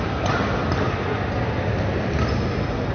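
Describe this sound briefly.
A few sharp, irregularly spaced smacks of badminton rackets striking shuttlecocks.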